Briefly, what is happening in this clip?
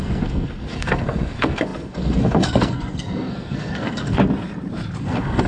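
Wind buffeting the microphone as a low rumble, with irregular knocks and scuffs throughout.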